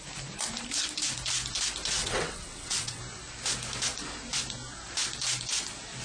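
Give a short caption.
Hand spray bottle squirting water in short hissing bursts, several quick squirts at a time with brief pauses between runs, misting a cockatiel for its spray-bath.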